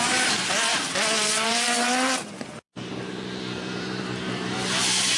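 Off-road side-by-side (UTV) engine revving, its pitch climbing steadily under throttle over a hiss. The sound breaks off briefly about three seconds in, then a steadier engine drone returns and grows louder near the end.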